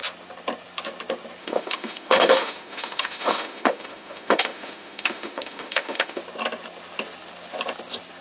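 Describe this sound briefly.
Screwdriver and small metal parts clicking, scraping and clinking on a workbench as the Phillips screws are taken out of a starter motor's gear housing.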